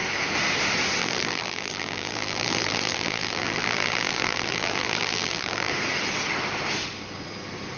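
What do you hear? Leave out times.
Airforce stainless-steel hand dryer running: a loud, steady rush of air over a low motor hum.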